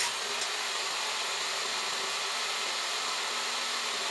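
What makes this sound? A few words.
table saw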